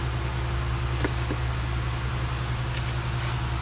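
Steady low electrical hum with a hiss, and a couple of faint clicks just over a second in.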